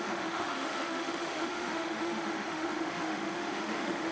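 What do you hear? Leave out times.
Blender running steadily, blending bananas with chocolate soy milk.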